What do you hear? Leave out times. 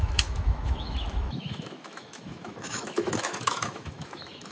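Fishing rods and tackle being pulled off a bass boat's deck: scattered light clicks, knocks and rattles.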